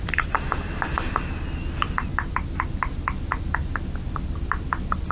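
ASMR mouth sounds close to a sensitive microphone: a brief breathy hiss, then a quick run of small wet tongue and lip clicks, several a second, until near the end.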